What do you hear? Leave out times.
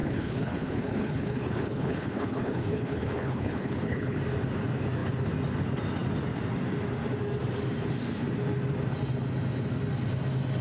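Double-stack intermodal freight train's loaded well cars rolling past: a loud, steady rumble of steel wheels on rail.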